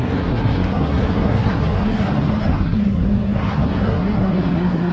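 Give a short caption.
Motorcycle engine under way with heavy wind rush on the microphone; the engine note drops slowly and steadily throughout as the revs fall.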